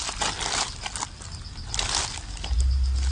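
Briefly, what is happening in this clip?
Plastic mailer bag and bubble wrap crinkling and rustling in short bursts as they are handled and pulled apart.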